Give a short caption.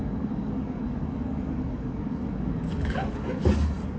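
Stainless steel cookware being handled: a handful of separate knocks and clinks as lids and pots are moved and set down.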